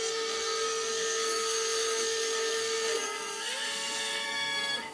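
Nespresso VertuoPlus capsule coffee machine brewing an espresso: a steady, high motor whine from the machine spinning the capsule. The whine steps up in pitch about three and a half seconds in and stops just before the end.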